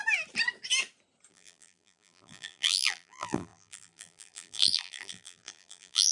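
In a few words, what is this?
pet whine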